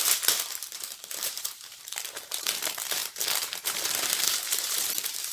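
Plastic packaging of diamond painting bead sachets crinkling and rustling as it is handled and pulled open.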